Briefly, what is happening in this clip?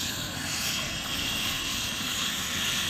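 Airbus H135 helicopter running on the ground with its rotors turning: a steady turbine whine from its twin turboshaft engines over the rush of the rotors.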